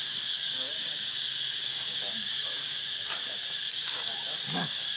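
Steady, high insect drone in the background, with faint distant voices and a short, faint call near the end.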